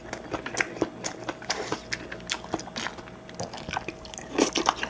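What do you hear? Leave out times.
Close-miked chewing and mouth sounds of a man eating rice and seasoned vegetable side dishes, with many small clicks of metal chopsticks against a stainless steel tray and bowls.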